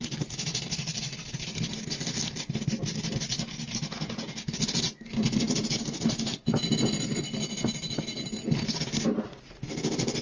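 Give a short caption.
Stiff brush scrubbing a rusty cast-iron sad iron coated in baking soda, a steady rasping rub that comes in several long stretches with brief breaks.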